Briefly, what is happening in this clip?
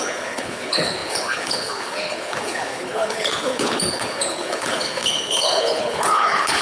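Basketball game sounds echoing in a gym.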